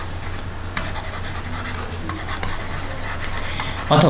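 Pen stylus scratching on a writing tablet as a word is handwritten in strokes, with a few light taps, over a low steady electrical hum.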